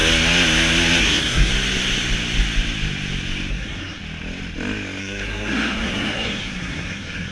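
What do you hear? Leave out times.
Motocross bike engine revving hard and dropping back again and again as the rider accelerates, shifts and slows around the dirt track, heard close up from the rider's helmet-mounted camera.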